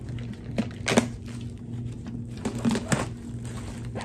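Wrapping crackling and snapping in short sharp bursts as a hardcover book is unwrapped and handled, the loudest snap coming just before the end, over a faint steady low hum.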